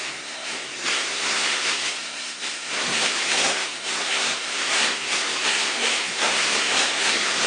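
Large black plastic trash bag rustling and crinkling as it is handled and pulled up around a person stepping into it.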